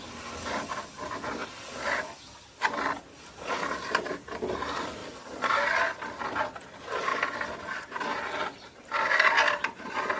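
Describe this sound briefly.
A metal spatula scraping and stirring in a metal wok in repeated, irregular strokes, working milk into a sauce.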